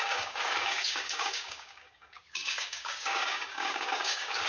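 Ice rattling inside a metal cocktail shaker shaken hard, a rapid clatter in two bouts with a short pause about two seconds in.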